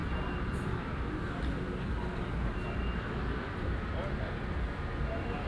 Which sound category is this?
Soundscapes > Urban